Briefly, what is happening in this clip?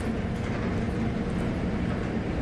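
Scania K280UB bus under way, heard from inside: its 9.3-litre five-cylinder diesel engine drones steadily over a continuous road rumble.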